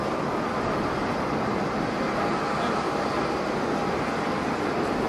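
Jet noise from an Airbus A350's Rolls-Royce Trent XWB engines as the airliner climbs out after takeoff: a steady rushing sound with faint whining tones in it.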